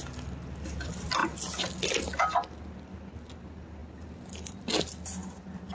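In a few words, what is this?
footsteps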